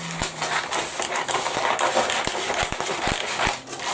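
A sheet of tracing paper crackling as it is handled and cut off the roll with scissors, with several sharp snips of the blades.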